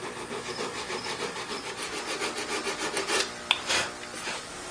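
Coarse 60-grit sandpaper rubbed by hand back and forth on a teak utensil handle in quick, even strokes. The strokes stop about three and a half seconds in, followed by two light ticks.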